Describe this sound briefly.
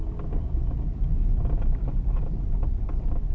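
Car interior while driving: the engine hum and road noise are steady, and the engine note shifts in pitch a few times. Scattered sharp clicks and rattles come through over the top.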